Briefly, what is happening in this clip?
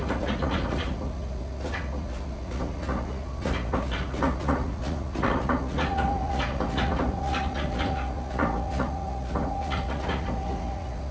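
Bristle paintbrush tapped and dabbed against a stretched canvas on an easel: runs of soft, irregular taps as foliage is pushed onto the painting.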